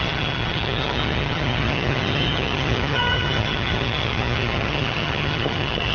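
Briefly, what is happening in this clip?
Busy road traffic: a steady rumble of passing engines.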